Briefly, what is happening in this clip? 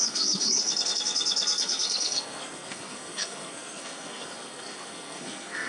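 Birds calling in an open field.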